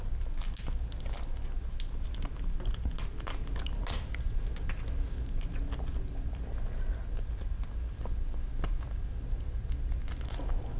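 Shells of grilled salt-and-chili shrimp cracking and tearing as they are peeled by hand, in irregular sharp crackles; the loudest crack comes about three and a half seconds in, with another cluster near the end.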